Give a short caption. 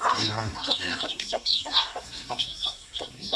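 Newly hatched chicks peeping.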